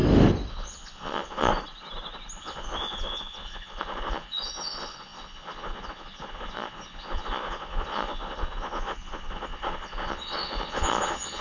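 Birds chirping in a few short calls over a steady outdoor background noise, with a couple of dull thumps near the start.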